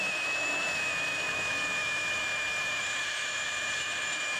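Hand drill running with a steady high-pitched whine as a Blair spot weld cutter cuts through a metal flat bar. The whine climbs quickly at the start, then holds, easing down slightly after about a second.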